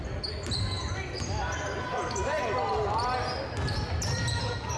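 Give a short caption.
Many spectators' voices overlapping in a gymnasium, with a basketball bouncing on the hardwood court during play.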